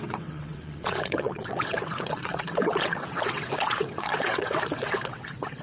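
Muddy water sloshing and splashing in a basin as a toy truck trailer is swished through it by hand to wash off the mud, with trickling and dripping; it starts about a second in, with a few louder splashes in the middle.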